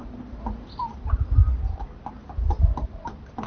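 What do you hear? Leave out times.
Young cockerels giving many short, soft peeping clucks, mixed with light clicks of beaks tapping a metal water pot as they drink.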